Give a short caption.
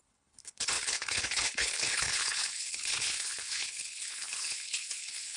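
Hands crushing two blue bowls filled with gold sequins and tinsel confetti.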